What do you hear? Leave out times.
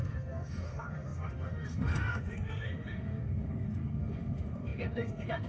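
Steady low engine and road rumble heard from inside a moving vehicle.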